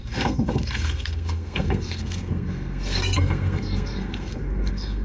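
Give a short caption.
Hand tools clinking and knocking on a car's front wheel hub and brake caliper during drive-shaft work.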